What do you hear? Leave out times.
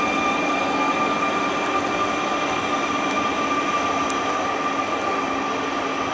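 Trenitalia Jazz electric multiple unit pulling away, with a steady electrical hum and a motor whine that rises slowly in pitch as it accelerates.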